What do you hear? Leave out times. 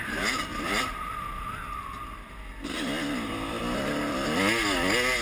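Dirt bike engine revving hard and shifting through the gears, its pitch climbing and dropping over and over, with wind rushing over the helmet-mounted microphone.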